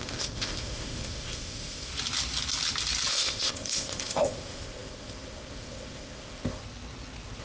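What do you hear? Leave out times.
Instant-ramen cooking sounds.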